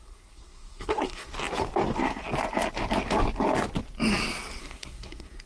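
Knocks, taps and clatter as stiff motocross boots are handled and shifted on a shelf, followed about four seconds in by a short rustling scrape.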